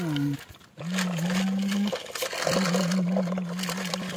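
A man's voice humming a low, steady drone in imitation of a tractor engine, held in long stretches with short breaks and dipping in pitch near the start. Toy plastic wheels crackle over gritty asphalt underneath.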